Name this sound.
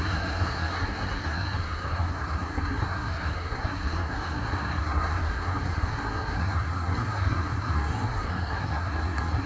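motorcycle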